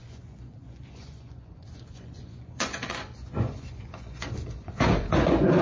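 Metal parts of a John Deere Gator drive clutch clinking and rattling as they are handled: a sharp clink about two and a half seconds in, a lighter knock, then a louder burst of rattling near the end.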